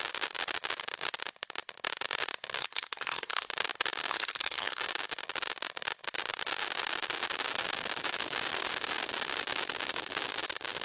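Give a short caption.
Shogun 'Tailgate Party' 500-gram firework fountain spraying sparks: a steady hiss dotted with many crackles.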